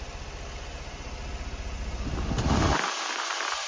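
The Honda Acty's small three-cylinder engine idling with a low, even throb that grows louder. A little before three seconds in there is a click, and then a steady rush of air from the dash vents takes over.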